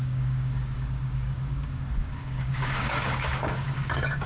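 Steady low mechanical hum, with scraping and rustling twice near the end as a hand works a pull string through a tight gap at the base of a stucco column.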